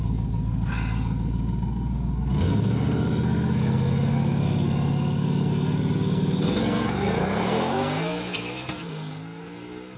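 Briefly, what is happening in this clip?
A Dodge Charger accelerating hard down a drag strip, its engine pitch climbing and dropping back at each gear change as it fades away.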